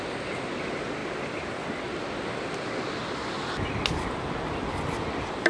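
Steady outdoor hiss of wind and river water. A soft bump comes about three and a half seconds in, and two sharp knocks of a knife on a wooden cutting board come near the end.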